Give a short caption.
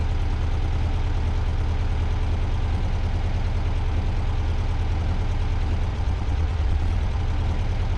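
Freshly rebuilt air-cooled flat-four engine of a VW Type 3 idling steadily just after starting.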